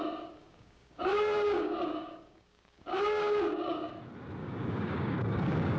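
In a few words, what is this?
klaxon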